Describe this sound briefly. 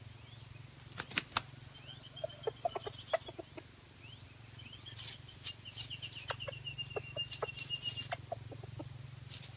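Red junglefowl rooster foraging, with soft low clucks and sharp ticks and rustles as it pecks and scratches in dry leaf litter.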